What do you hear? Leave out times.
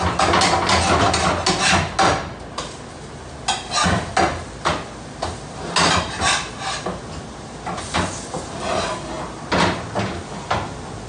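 A spatula scraping and clinking against frying pans as pancakes are turned: scattered short scrapes and taps.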